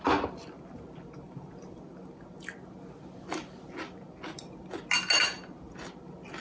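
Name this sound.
spoon and bowl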